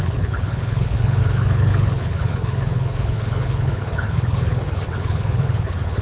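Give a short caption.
Side-by-side UTV engine idling steadily, heard from inside its enclosed cab, with rain beating on the cab.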